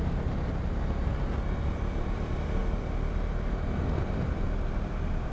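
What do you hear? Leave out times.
Motorcycle running steadily while riding, its engine drone under a constant rush of wind and road noise.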